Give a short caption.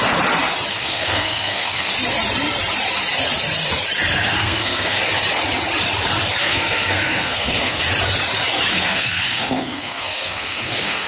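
Single-side tarpaulin welding machine running: its ring blower and welding heads give a steady high hiss, louder in stretches.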